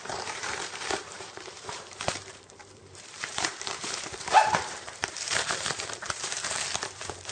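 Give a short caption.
Paper parcel wrapping being cut and torn open by hand: irregular crinkling and rustling of paper, with many sharp crackles.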